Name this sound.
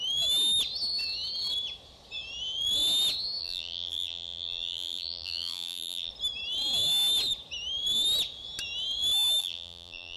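bald eagle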